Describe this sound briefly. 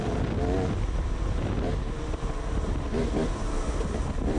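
Dirt bike engine running under way, its pitch climbing and dropping again and again as the rider accelerates, shifts and backs off, with wind buffeting the microphone.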